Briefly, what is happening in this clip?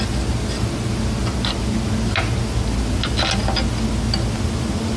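Irregular light metallic clicks and ticks of a combination wrench working the bolt on an Eaton Fuller clutch's adjusting-ring lock tab, over a steady low hum.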